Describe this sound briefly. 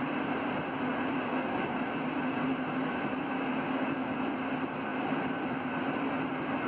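Alstom NS 74 rubber-tyred metro train running steadily at speed through a tunnel.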